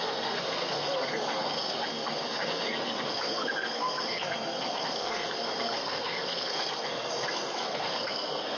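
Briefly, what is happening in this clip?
Insects shrilling steadily in a high, evenly pulsing trill, with scattered short bird chirps and calls over a rural waterhole ambience.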